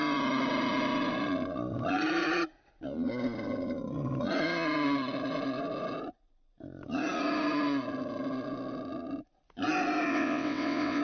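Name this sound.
wild boar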